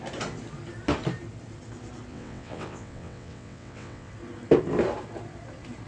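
Two knocks from a kitchen door being opened and shut: a short one about a second in and a louder, sharper one near five seconds with a brief ring after it.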